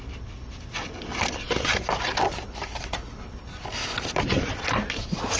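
Cardstock being handled and pressed on a craft mat: light paper rustling and scraping with a few sharp taps, as a freshly glued paper strip is smoothed onto a folded card.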